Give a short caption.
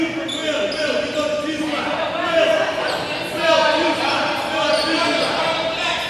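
Voices of spectators and players, with a basketball bouncing on the hardwood court, echoing around a large gym.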